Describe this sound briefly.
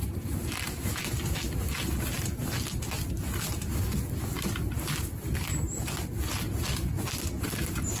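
Hand root rake scratching and tearing through the dense, soil-packed root mass of a bare-rooted cherry tree, with an irregular crackle of roots and clumps of soil pattering onto a tray. A steady low hum runs underneath.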